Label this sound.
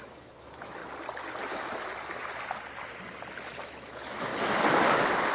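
sea waves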